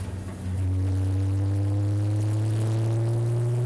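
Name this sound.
car engine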